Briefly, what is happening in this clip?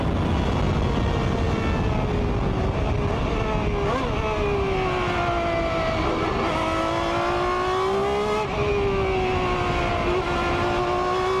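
Ferrari 333 SP's 4.0-litre V12 race engine at full throttle. It is heard first from trackside, accelerating with its pitch climbing in steps through quick upshifts.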